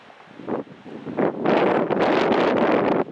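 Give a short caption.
Wind buffeting the microphone in irregular gusts, several loud swells with quieter lulls between them.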